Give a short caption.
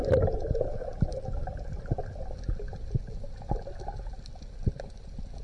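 Underwater sound picked up through a camera's waterproof housing: a steady low rush of water with a faint hum, broken by sharp clicks and knocks.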